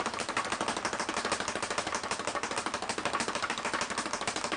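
Speed bag being punched in the fast-punch rhythm, one strike followed by one bounce. It rattles against the wooden rebound board in a steady, rapid stream of sharp knocks.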